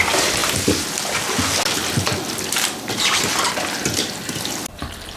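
Water splashing and pouring, with wet, clicking handling of radishes in kimchi-making. It is loud for about five seconds, then drops suddenly to a quieter pour of water into an earthenware crock of radishes.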